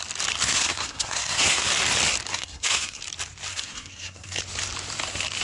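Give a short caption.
Thin plastic packaging crinkling and rustling as it is handled and pulled open by hand.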